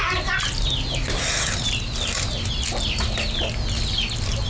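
Birds chirping in the background: many short, quickly falling calls, overlapping one another.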